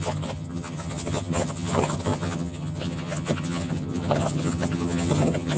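Blizzard wind rushing across the microphone, with many small ticks of wind-driven snow striking it.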